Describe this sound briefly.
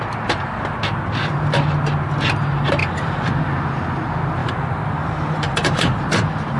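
Portable butane camp stove being set up and lit: sharp metal clicks as the gas canister is seated and locked in.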